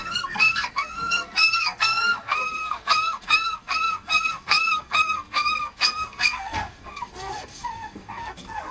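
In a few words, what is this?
puppy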